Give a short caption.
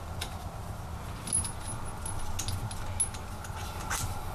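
Irregular light metallic clicks and clinks as a new CV axle is twisted and worked into its splines by hand.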